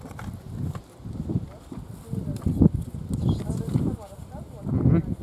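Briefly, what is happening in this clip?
Indistinct, low speech mixed with gusty outdoor noise.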